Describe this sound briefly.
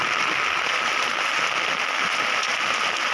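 Steady rain falling on plants and wet ground.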